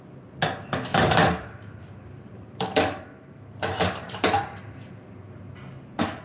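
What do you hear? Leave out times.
A run of irregular clattering knocks, like hard objects being handled or set down.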